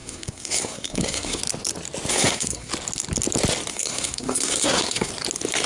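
Dry forest leaf litter and soil rustling and crackling under hands as mushrooms are dug out and picked, a dense run of irregular crunches that is busiest in the middle.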